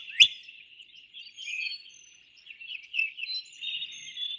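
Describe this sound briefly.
Songbirds chirping and calling in a steady background chorus.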